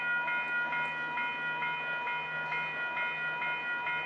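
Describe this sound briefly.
Level-crossing warning bell ringing steadily while an approaching CN freight locomotive sounds its multi-note air horn in the crossing pattern: two long blasts, a short one.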